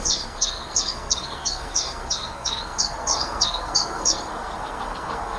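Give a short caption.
Small songbird singing outdoors.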